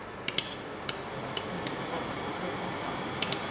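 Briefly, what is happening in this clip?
Laser welding machine firing single pulses, each a short sharp tick, about a dozen at uneven intervals in two bursts, as filler wire is welded into a defect in a tool-making part.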